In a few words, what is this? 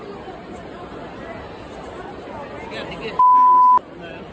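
censor beep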